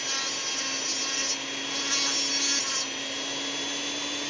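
Foredom flexible-shaft rotary tool with a small cutoff wheel grinding oil-relief notches into the thrust face of a steel Muncie 4-speed transmission gear. A steady motor whine runs under a hissing grind, which turns harsher for a second or so midway as the wheel bites.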